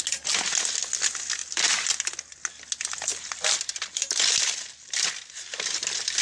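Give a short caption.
Long-handled bypass loppers cutting through green bamboo culms: a run of irregular sharp snaps and crunches as the blades bite and split the stems.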